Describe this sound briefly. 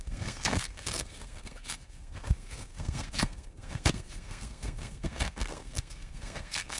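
Close-miked ASMR trigger sounds: something small is torn and crinkled between the fingers right at the microphone, giving a dense run of fine crackles and sharp clicks.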